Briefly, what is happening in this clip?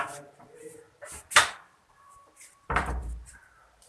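Handling noise from a phone being carried while walking: irregular knocks, rubs and a few low thumps.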